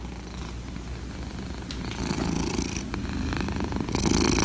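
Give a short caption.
Domestic cat purring faintly and steadily close to the microphone.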